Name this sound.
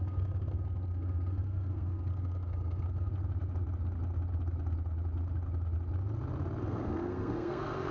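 car engine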